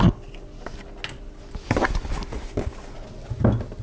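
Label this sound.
pouring sand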